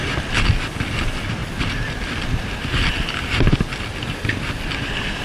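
Wind buffeting a body-worn camera's microphone, a low rumble with hiss, with a few light knocks, the loudest about three seconds in.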